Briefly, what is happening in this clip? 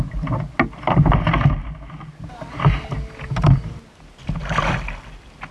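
Sea water rushing and splashing around a fishing kayak as it paddles out through breaking surf, with wind on the microphone.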